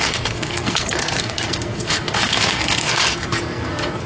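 Thin clear plastic bag crinkling and crackling steadily as it is handled and opened to take out a cloth pouch.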